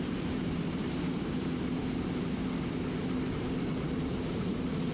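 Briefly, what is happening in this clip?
John Deere S790 combine running steadily while harvesting: a loud, even machine drone with a steady hum, as shelled corn streams from the grain-tank loading auger into the tank.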